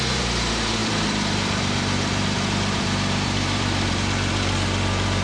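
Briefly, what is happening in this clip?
Twin-turbocharged engine of a Ford Sierra Estate running in a garage.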